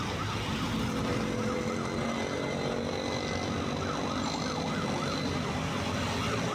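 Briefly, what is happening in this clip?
Road traffic with motorcycles and cars passing.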